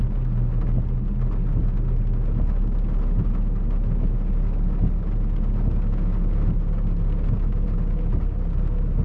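Steady rain with a vehicle engine running: a loud, even low rumble under a hiss of rain.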